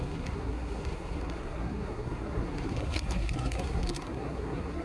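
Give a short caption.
Car driving along town streets, its engine and tyre rumble heard from inside the cabin.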